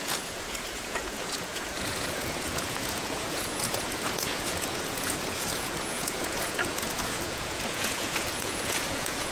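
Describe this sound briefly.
Knife chopping on a board. A few scattered strokes come first.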